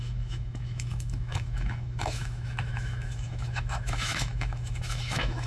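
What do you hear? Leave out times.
Paper banknotes and clear plastic binder pouches being handled: faint, scattered rustling and crinkling, with a low steady hum underneath.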